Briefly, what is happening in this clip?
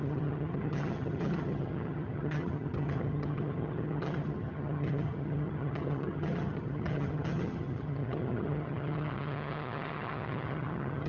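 Aerial fireworks shells bursting in a continuous barrage: a dense rumble of explosions.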